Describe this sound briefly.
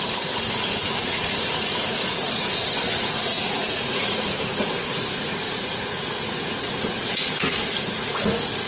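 Kitchen faucet running steadily into a stainless steel sink over a rack of raw pork spare ribs being handled and trimmed.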